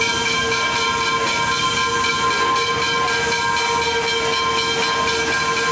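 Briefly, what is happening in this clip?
Wilmington & Western 0-6-0 steam locomotive No. 58 arriving with its passenger train.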